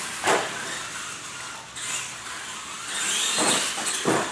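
Radio-controlled monster trucks driving over a shop floor: a steady whirring of motors and gears with tyre noise, and knocks as the trucks hit obstacles and land, about half a second in and twice near the end.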